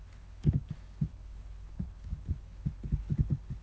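Computer keyboard keystrokes, heard as dull low thumps at an irregular typing pace and bunched more closely near the end, over a steady low hum.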